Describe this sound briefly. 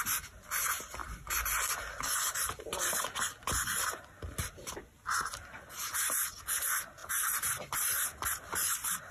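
Black permanent marker writing on a sheet of paper: many short scratchy strokes in quick succession, with brief pauses between letters and words.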